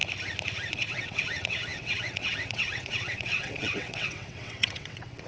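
Rapid high chirping: many short repeated calls from small animals, several a second, thinning toward the end, over a low steady hum.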